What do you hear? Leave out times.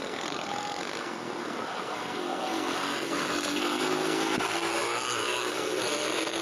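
Small junior motocross bike engines revving over the track's jumps, the engine note climbing and falling as a rider comes close.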